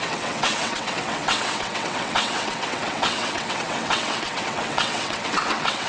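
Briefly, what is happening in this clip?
Automatic sheet-fed offset printing press running.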